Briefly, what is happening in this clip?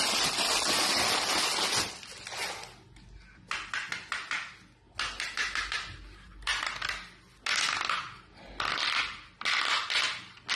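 Clear plastic packaging crinkling and rustling as a phone holder is taken out and handled, with light clicks and knocks from a cardboard box.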